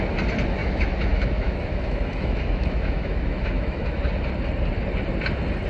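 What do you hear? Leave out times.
Passenger train rolling away after clearing a grade crossing, its steady low wheel rumble fading as the cars recede.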